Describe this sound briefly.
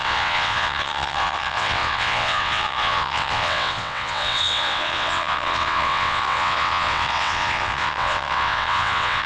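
Busy indoor volleyball hall: a steady din of many voices calling and chattering.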